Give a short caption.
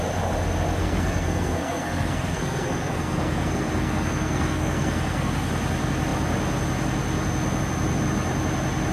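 ABG Titan 111 asphalt paver's diesel engine running steadily with a low hum, with a thin high-pitched whine over it.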